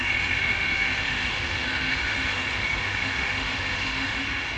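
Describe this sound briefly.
Freight train rolling past on the main line.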